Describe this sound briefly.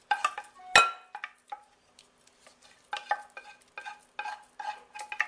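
Wooden spoon stirring and scraping in a glass mixing bowl and against a stainless steel saucepan: irregular runs of short clinks and taps, many with a brief ringing tone, as the thick white sauce is scraped out of the pan and stirred into the corn mixture.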